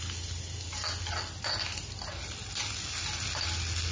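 Hot tempering oil with mustard seeds, chillies and curry leaves sizzling as it is spooned from a small steel tadka pan onto chutney, with a few short clinks of the spoon against the pan.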